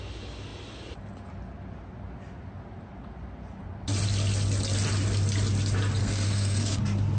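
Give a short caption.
Kitchen tap running into a stainless steel sink, the water splashing over a plastic-wrapped piece of raw salmon held under the stream, with a low hum.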